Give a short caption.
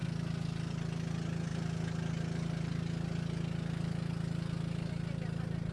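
Engine of a small river motorboat running steadily while under way, a constant low drone that does not change in speed or loudness.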